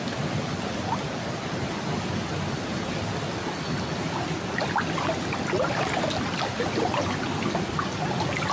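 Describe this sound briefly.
Small stream running.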